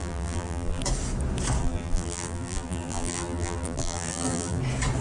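Wooden spatula stirring and scraping dry roasted gram flour and powdered sugar around a non-stick kadai, with irregular light scrapes and taps against the pan.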